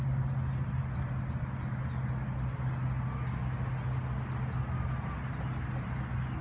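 A vehicle engine idling with a steady low hum, and a few faint bird chirps.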